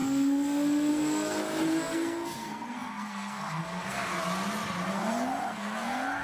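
Turbocharged Mazda Miata engine on a chassis dyno in a full pull, its pitch climbing steadily with a thin high whine above it. About two seconds in, the car spins donuts, tyres squealing while the engine revs rise and fall. Near the end the sound drops to a quieter steady background noise.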